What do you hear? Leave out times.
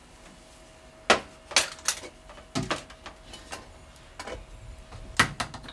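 Kitchen clatter.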